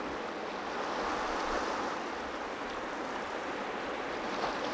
Recorded with a Sound Devices 702 field recorder and a modified Crown - SASS setup incorporating two Sennheiser mkh 20 microphones.